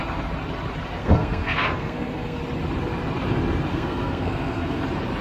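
Concrete pump truck's engine running steadily. A thump comes about a second in, followed closely by a short rush of noise.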